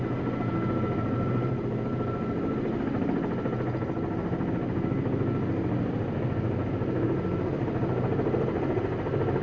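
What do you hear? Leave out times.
Kamov Ka-32A11BC coaxial-rotor helicopter running steadily.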